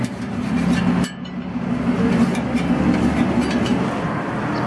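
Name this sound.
griddle spatula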